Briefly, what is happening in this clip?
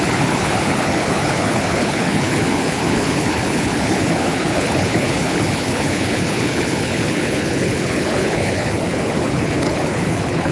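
Fast, shallow river water rushing steadily over the riverbed.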